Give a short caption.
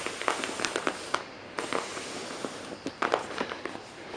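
Newsprint rustling and crinkling under bare hands: palms rubbing and sliding over the open pages, and pages being turned, in a long run of soft rustles broken by sharp crackles.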